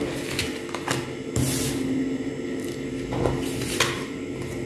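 Cards being drawn from the deck and laid down on a wooden table: several faint, brief slides and soft taps, over a faint steady low hum.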